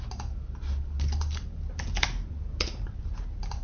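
Computer keyboard typing: irregular, sharp keystroke clicks, a dozen or so spread unevenly, over a faint low hum.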